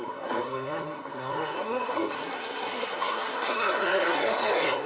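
Class 66 diesel sound, an EMD two-stroke V12, played by an ESU LokSound decoder through a model locomotive's EM2 speaker. The engine idles, then from about two seconds in revs up with a rising whine that climbs to its loudest near the end and then drops away.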